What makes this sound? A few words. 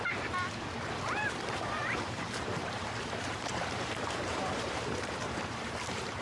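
bird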